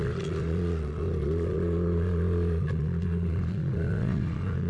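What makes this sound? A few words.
motorcycle engine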